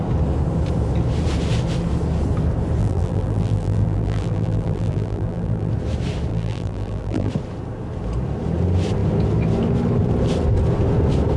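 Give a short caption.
Car engine and road noise heard from inside the cabin while driving.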